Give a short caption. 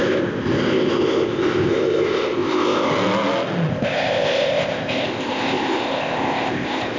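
Several demolition-derby mini trucks and SUVs with their engines revving up and down over one another, with a few sharp metal crashes as the vehicles ram each other.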